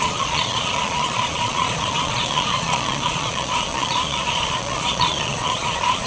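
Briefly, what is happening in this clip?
Steady outdoor chorus of calling animals.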